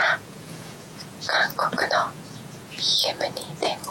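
A woman whispering quietly in short phrases, with a few sharp clicks among them.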